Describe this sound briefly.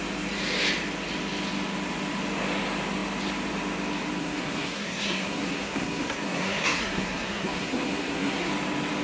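Steady hum of packaging machinery running in the workshop, with a few short rustles and clicks from parts and plastic film being handled.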